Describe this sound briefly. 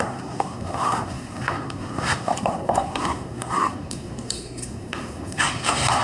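Plastic Barbie dolls being handled and moved around on a wooden floor: irregular soft clicks, taps and rustles as the dolls knock against the floor and each other.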